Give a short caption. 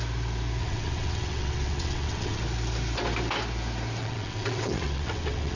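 Mini excavator's engine running steadily.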